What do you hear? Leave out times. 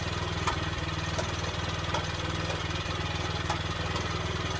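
Engine of a Norwood Frontier OS23 portable bandsaw mill running steadily, with a few faint clicks.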